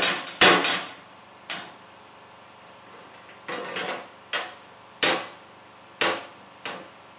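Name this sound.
plasma cutter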